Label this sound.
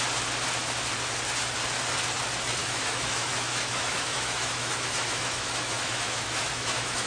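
hiss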